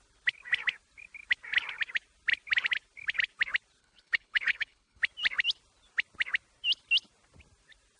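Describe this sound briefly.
Quail calling loudly, male and female calls mixed: fast runs of short, high chirping notes in clusters with brief pauses. It is a lure call used to draw quail in for hunting.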